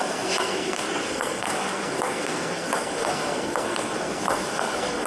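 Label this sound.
table tennis ball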